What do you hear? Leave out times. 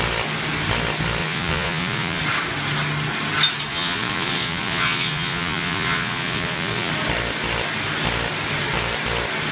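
Laser welding machine running on stainless steel sign letters: a steady mechanical hum with a hiss and many irregular sharp ticks.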